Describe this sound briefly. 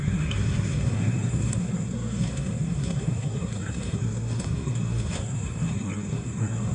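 A few short, sharp calls from jalak starlings caught on birdlime.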